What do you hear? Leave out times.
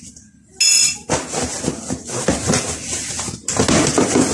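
Plastic packets of rice and pasta crinkling and rustling as they are handled and packed into plastic storage baskets, with occasional knocks of packets and baskets against the shelf.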